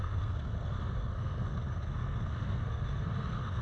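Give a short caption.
Yamaha MT-07 parallel-twin engine running steadily at highway cruising speed, heard from the rider's position along with a constant heavy rush of wind and road noise.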